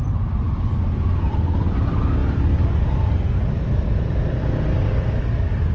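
Street traffic: a steady low rumble of passing motor vehicles, with faint voices of people in the background.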